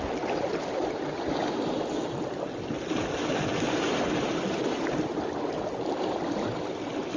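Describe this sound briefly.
Small sea waves lapping and washing over shoreline rocks, swelling and ebbing.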